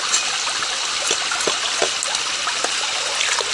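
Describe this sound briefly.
A shallow stream running steadily, with scattered sharp clicks.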